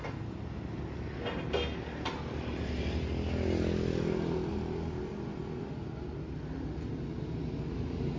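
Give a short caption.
Street traffic: motor vehicles passing close by one after another, engine noise swelling and fading several times.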